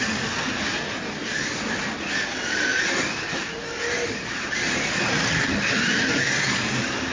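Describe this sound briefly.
1/32-scale slot car (a Shelby Daytona Coupe body on a heavy chassis) running laps on a routed track, its small electric motor whining along with the tyre and guide noise.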